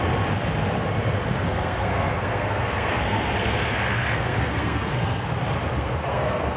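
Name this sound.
jet airliner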